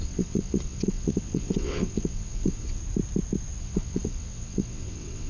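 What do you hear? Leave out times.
Irregular dull knocks and thumps on a plastic fishing kayak as a landed fish is handled in a landing net.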